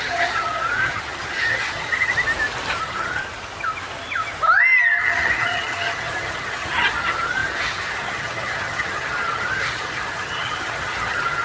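Several wild birds calling in a forest ambience: repeated short slurred whistles, with one louder call about four and a half seconds in that rises and then holds, over a faint steady hiss.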